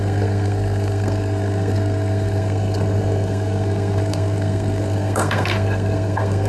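A steady low electrical hum, with a short cluster of small sharp clicks and scrapes about five and a half seconds in as fingers and a tool work on the opened iPod Nano's metal casing.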